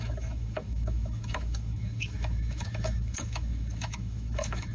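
A string of light, irregular clicks and taps, two or three a second, as the plastic tilt steering wheel lever and column trim of a Dodge Ram are fitted back on by hand. A steady low hum runs underneath.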